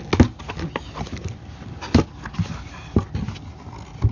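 Cardboard box being opened by hand: flaps pulled apart and the cardboard rustling and scraping, with about four sharp knocks and snaps.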